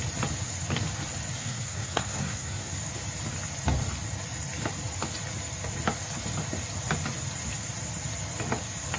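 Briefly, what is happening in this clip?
Potato and carrot chunks frying in oil in a nonstick pan: a steady sizzle.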